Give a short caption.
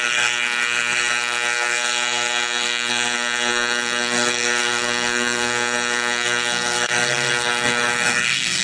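AC TIG welding arc on aluminum, from a Miller Multimatic 220.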